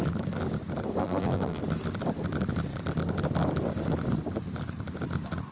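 Trek X-Caliber mountain bike riding fast over a dirt single-track: tyre rumble with rattling knocks from the bike and its phone mount over the bumps, and wind on the microphone. It quietens near the end as the bike slows.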